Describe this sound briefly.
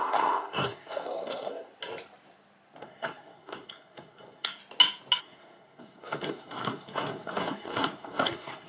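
Small steel parts handled and screwed by hand onto a threaded rod: a run of light metallic clicks and rubbing as nuts and a threaded tube are turned on the threads, with a few sharper knocks.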